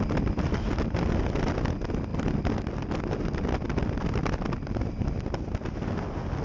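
Wind buffeting the microphone of a camera on a moving motorcycle, a loud steady rush full of irregular gusts, with the Triumph Tiger 800 XCx's three-cylinder engine running under it at road speed.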